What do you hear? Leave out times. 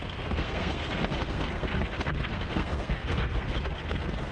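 Continuous loud rumbling noise of a mobility scooter ride over a rough country path: wind buffeting the action camera's microphone mixed with the jolting of the ride.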